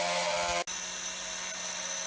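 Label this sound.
CNC router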